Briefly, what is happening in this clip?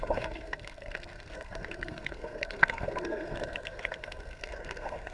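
Underwater ambience picked up by a submerged camera.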